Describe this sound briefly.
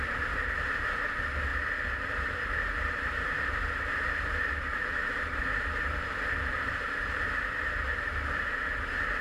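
Derbi Senda Xtreme 50's two-stroke engine running at steady high revs under way, with heavy wind buffeting on the microphone.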